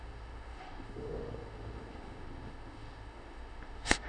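Low, steady background hum, with a faint, indistinct sound rising briefly about a second in.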